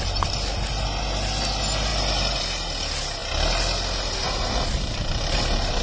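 Belarus MTZ 820 tractor's four-cylinder diesel engine running steadily under load while pulling a plough through hard soil. It dips briefly a little past halfway, then comes back up louder.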